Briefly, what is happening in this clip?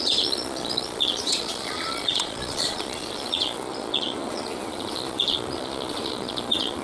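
House sparrows chirping.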